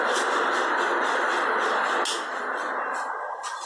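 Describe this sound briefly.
Ventisol Wind Light ceiling fan running with a steady rushing noise.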